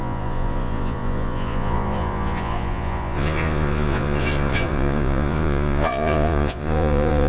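A chained metal plug being pulled from a sewer cover: a few sharp metallic clinks of the chain and plug near the end, over a steady low hum.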